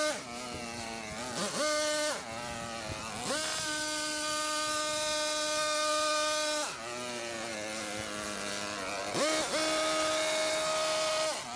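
Two-stroke engine of a Stihl KombiMotor driving a long-reach hedge trimmer attachment, throttled up to full speed and dropped back to idle again and again as the blades cut ivy. There are about four full-throttle bursts of one to three seconds each, with a lower idle between them.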